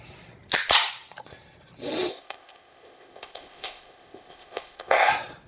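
Pull tab of a 16-ounce aluminium beer can being opened: two sharp snaps close together about half a second in as the seal breaks.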